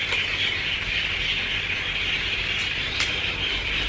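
A steady high-pitched background hiss with a few faint clicks.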